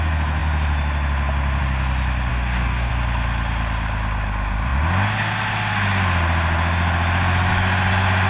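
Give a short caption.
Tractor diesel engine running under load as it pulls a disc harrow through a field.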